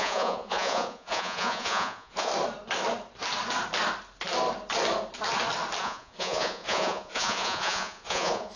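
Hands clapping in a steady rhythm, about two claps a second, each clap sharp and echoing briefly in the room.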